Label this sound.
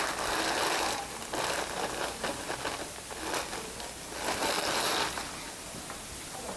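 rustling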